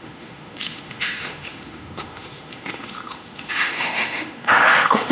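Biting into a pork taco on a soft corn tortilla and chewing with a full mouth: a run of short, wet mouth noises that get louder near the end.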